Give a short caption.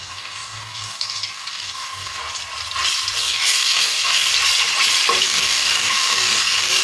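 Browned onions, cumin seeds and garlic sizzling in hot oil in a stainless steel pot while a perforated metal spoon stirs them.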